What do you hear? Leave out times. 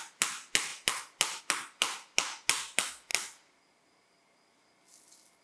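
A wooden skewer piercing plastic wrap stretched tight over a bowl of egg whites.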